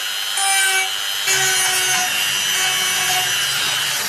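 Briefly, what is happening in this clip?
Handheld rotary tool with a sanding drum whining at high speed as it sands the cast metal frame of a toy revolver.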